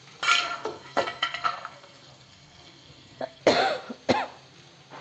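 A person coughing in several short bursts, the loudest about two-thirds of the way through.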